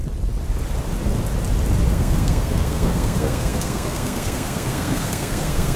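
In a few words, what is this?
noise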